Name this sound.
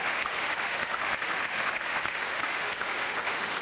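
audience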